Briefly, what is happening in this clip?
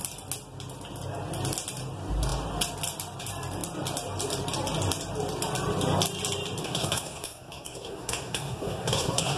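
Mustard seeds and urad dal spluttering in hot oil in an aluminium kadai.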